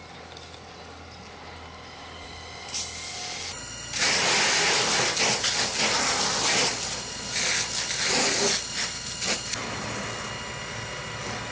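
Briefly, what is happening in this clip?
A burning car crackles.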